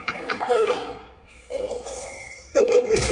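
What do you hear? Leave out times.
People laughing in short bursts of repeated ha-ha pulses.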